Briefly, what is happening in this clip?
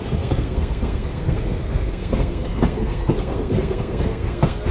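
Indian Railways passenger coach running, heard from its open door: a steady rumble of wheels on track with many irregular sharp clicks over rail joints and a few brief faint wheel squeals.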